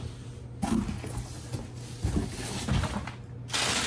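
Handling sounds of a cardboard gift box: a few soft knocks, then a papery rustle starting near the end as the box is opened.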